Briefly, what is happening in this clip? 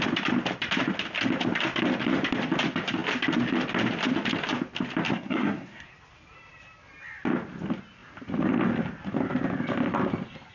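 German Shepherd puppy biting and pawing at a plastic chair: rapid clattering and scraping of the plastic seat and legs on concrete.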